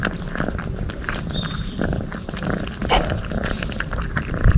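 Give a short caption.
Stray tabby cats chewing and smacking on chunks of wet cat food, with many small wet clicks.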